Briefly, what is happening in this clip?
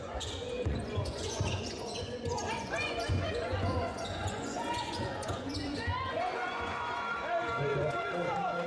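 Basketball bouncing on a hardwood court during live play, with voices of players and spectators in a large sports hall.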